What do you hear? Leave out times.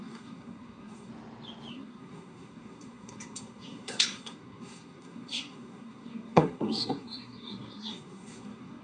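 Scattered clicks and knocks of condiment bottles and food being handled on a metal baking tray.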